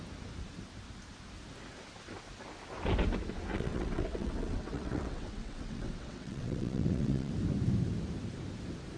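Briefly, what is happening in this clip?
Thunderstorm.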